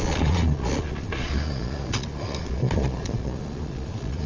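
Soft rustling and scratching as a long-haired cat is handled on a person's shoulder, over a steady low hum, with two brief low voice sounds.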